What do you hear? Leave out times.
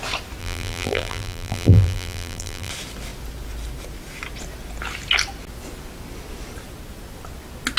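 Close-miked chewing and biting of raw salmon sashimi: soft wet mouth clicks and smacks throughout.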